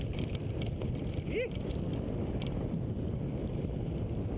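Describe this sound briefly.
Mountain bike ridden fast over a rough dirt singletrack: a loud, steady rumble of wind and tyres on dirt, broken by frequent short rattles and knocks from the bike over the bumps.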